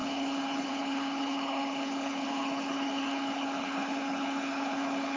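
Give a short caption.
Hooded hair dryer running.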